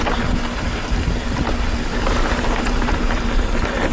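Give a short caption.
Mountain bike riding over a dirt trail: wind buffeting the microphone over the rattle and knocks of the bike bouncing on rough ground.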